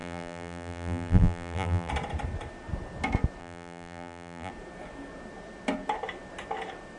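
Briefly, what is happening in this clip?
Brass ball cock fill valve being handled and fitted inside a toilet tank: irregular small clicks and knocks of the metal parts.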